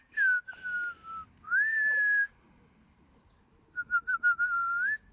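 A person whistling with the mouth. It starts with a few short whistled notes, some rising and some falling, then one longer note that rises and holds. Near the end comes a quick run of short chirping notes that finishes on a rising note.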